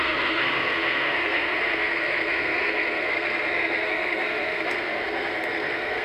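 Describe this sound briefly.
Sound system of an HO-scale MTH Little Joe E20 model electric locomotive running, playing a traction-motor whine over the rolling noise of the model train on its track. A high whine slowly falls in pitch as the whole sound gradually fades.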